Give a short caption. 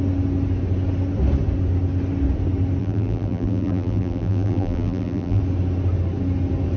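Caterpillar 320C excavator's diesel engine running steadily while the machine digs, heard from the operator's cab.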